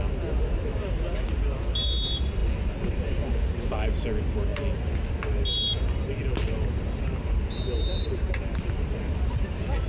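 Beach volleyball being struck by hand, a single sharp smack about two-thirds of the way through, most likely the serve, over steady outdoor event ambience with background chatter. A few short high chirps are heard along the way.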